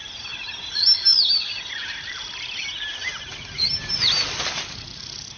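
Wild bird calls: short arched chirps, a few about a second in and more about four seconds in, over a steady high insect trill that fades out about halfway.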